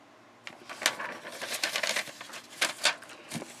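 A cardboard box and a paper packing slip being handled on a desk: an irregular run of paper crinkles, rustles and light knocks, starting a little under a second in.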